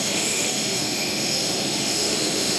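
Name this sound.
angle grinder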